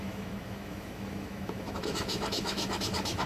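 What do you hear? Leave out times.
A coin scratching the coating off an instant lottery scratch ticket in quick back-and-forth strokes. The scratching comes in three spells.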